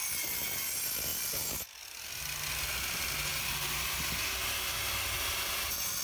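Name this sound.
angle grinder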